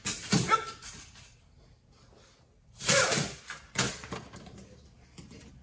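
Katana cutting through an upright bamboo pole: two clusters of sharp swishes and cracks about three seconds apart, with short sharp shouts among them.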